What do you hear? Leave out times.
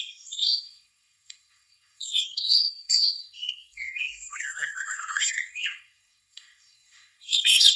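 White-rumped shama singing.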